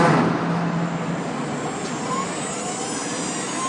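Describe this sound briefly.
CNC router running.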